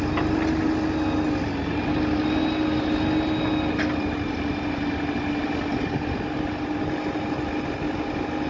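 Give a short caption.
Diesel engines of a JCB 4DX backhoe loader and a Sonalika DI-47 RX tractor running steadily while the backhoe digs and loads soil.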